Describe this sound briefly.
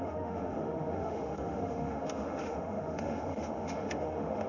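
Road and engine noise inside a moving car's cabin: a steady rumble.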